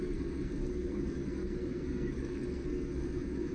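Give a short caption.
Steady low rumble of an airliner's jet engines and airflow heard inside the cabin while the plane taxis, holding an even level with no spool-up.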